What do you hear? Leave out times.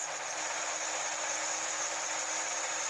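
Band sawmill running steadily with its blade cutting through a coconut log: a loud, continuous whine and hiss. A few faint knocks from sawn boards being handled can be heard.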